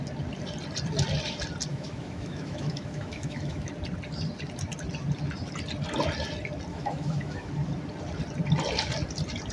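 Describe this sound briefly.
Shallow river water lapping and trickling, with scattered small splashes and drips as Canada geese preen and dabble in it.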